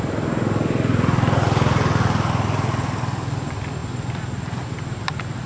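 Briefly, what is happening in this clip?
A motor vehicle passing on a nearby road.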